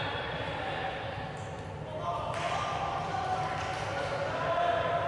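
Players' voices calling out in a large, echoing sports hall, with rubber dodgeballs bouncing on the wooden floor as they are set out.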